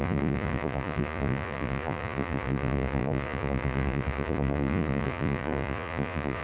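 Irregular light knocks, taps and rubbing from hands working at a table fan's opened motor hub while greasing the shaft, with one sharper click about five and a half seconds in. A steady low rumble runs underneath.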